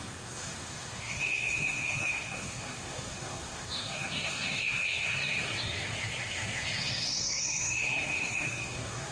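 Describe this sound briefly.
Birds calling in the woods.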